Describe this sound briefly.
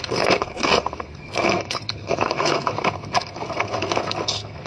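Broken brick chunks clattering and scraping against each other and against the plastic bed of a toy dump truck as they are handled and loaded, in irregular bursts of knocks with quieter gaps between.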